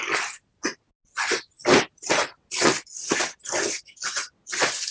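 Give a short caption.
A person exercising, turning in place barefoot with arms swinging.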